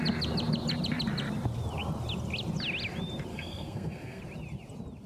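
Birds chirping: a quick run of short falling chirps, then a few whistled calls, over a low steady hum. The sound fades out to silence near the end.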